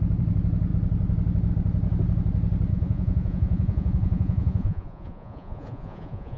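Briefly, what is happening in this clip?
Motorcycle engine running steadily under way.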